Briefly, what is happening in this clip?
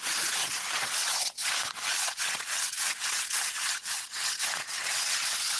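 A white cloth squeezed and rubbed by hand over a twisted-wire bottle brush, making a dense, scratchy crinkling full of small crackles.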